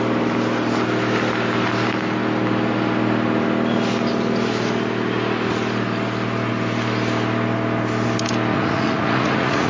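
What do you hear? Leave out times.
Steady mechanical drone, an engine-like hum made of several steady tones.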